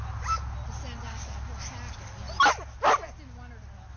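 A dog barks twice, loud and sharp, about half a second apart near the end, barking at the helper during Schutzhund protection training.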